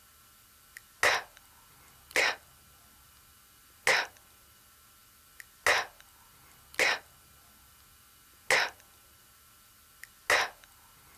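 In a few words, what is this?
voice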